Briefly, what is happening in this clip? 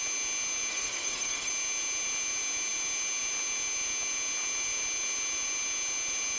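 Steady turbine and cabin noise of a police helicopter, an even rushing hiss with several high, constant whining tones that do not change.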